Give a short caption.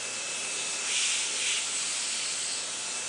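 Vacuum cleaner running steadily, its hose nozzle drawn over a cat's fur, with the airflow hiss briefly louder a few times.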